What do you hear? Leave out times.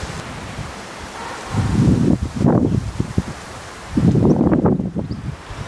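Wind buffeting the microphone outdoors.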